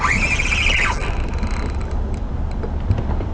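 Spinning reel's drag squealing for about a second, rising and then falling in pitch, as a hooked zander pulls line off against it. Scattered light clicks from the reel follow.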